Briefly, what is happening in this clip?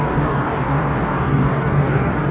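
Boeing 787-9 airliner taxiing past on idling Rolls-Royce Trent 1000 turbofans: a steady rushing jet-engine noise with a low hum underneath. It grows slightly louder as the aircraft draws near.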